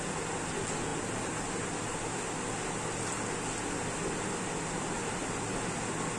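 Steady background hiss like a fan or air conditioner running, with a few faint light ticks as stiff paper card is handled.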